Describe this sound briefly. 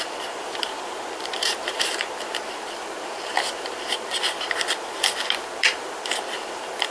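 Origami paper being folded, creased and tucked by hand: scattered sharp crackles and soft rustles of stiff paper.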